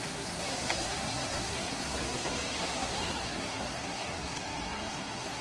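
Pacific Ocean surf breaking and washing over a rocky shore: a steady rush of water, a little louder in the first half.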